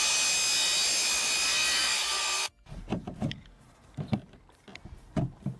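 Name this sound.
power saw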